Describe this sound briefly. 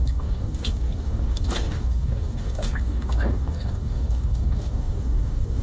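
Water bubbling at the edge of a lake: many scattered small pops and gurgles over a steady low rumble.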